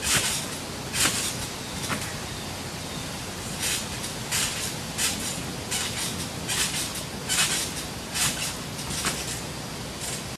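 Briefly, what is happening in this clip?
Trampoline being bounced on at a distance.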